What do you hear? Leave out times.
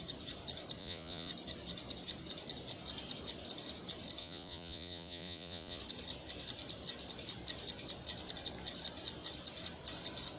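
Winner automatic skeleton watch's mechanical movement ticking fast and evenly, heard close up.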